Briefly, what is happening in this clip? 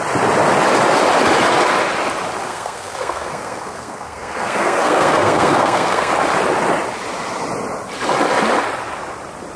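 Ocean waves breaking and sliding up a beach.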